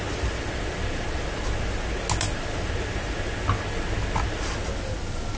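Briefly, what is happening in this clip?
Computer mouse clicks.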